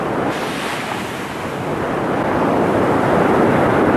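Sea waves washing up a sandy beach. The surf grows louder over the last couple of seconds as a wave runs up over the sand, with wind buffeting the microphone.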